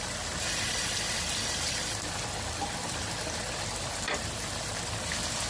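Boneless chicken in a thick tomato-and-lemon sauce sizzling gently in a non-stick wok, a soft steady crackle. One short sharp click comes a little past three and a half seconds in.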